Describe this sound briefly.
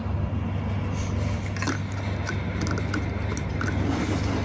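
Light clicks and taps of a plastic mecha toy figure being handled and set down on a table, over a steady low hum.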